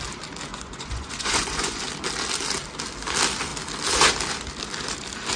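Clear plastic clothing bag crinkling and rustling as it is handled, with louder rustles about one and a half seconds in and again around three and a half and four seconds in.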